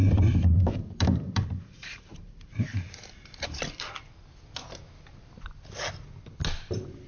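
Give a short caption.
Copper pipe and fittings being handled and fitted together: irregular clicks and knocks of metal on metal and on wood.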